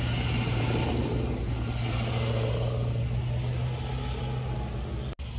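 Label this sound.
car engine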